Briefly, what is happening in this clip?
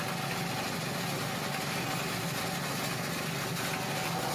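Small single-cylinder petrol engine running steadily, driving a coconut-husk shredder that grinds husks into cocofiber and cocopeat, with a steady whine over the engine's note.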